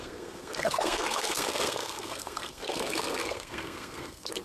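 Shallow water splashing and sloshing as a pole is pushed and swept through it close to the bank, busiest from about a second in and dying down in the last second.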